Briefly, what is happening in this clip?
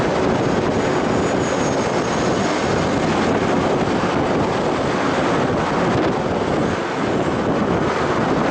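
A heavy vehicle running steadily, with a steady rush of noise and a faint engine hum.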